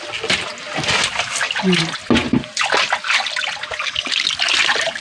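Shallow muddy creek water splashing and sloshing as it is scooped and waded through, in a run of irregular splashes, with a brief voice about one and a half seconds in.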